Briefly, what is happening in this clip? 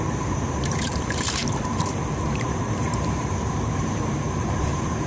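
A pot of water with lentils heating on a gas burner, coming to the boil.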